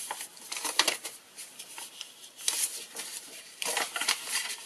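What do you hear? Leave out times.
Sheets of paper rustling and sliding against each other as a stack of tea-dyed papers and book pages is handled, flipped through and rearranged by hand. The rustles come irregularly.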